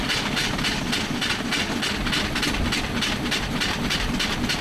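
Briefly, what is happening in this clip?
Rail bike's steel wheels rolling along railroad track.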